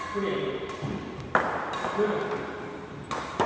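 Badminton racket strikes on a shuttlecock: one sharp hit a little over a second in, then two quick hits close together near the end, each leaving a short ring.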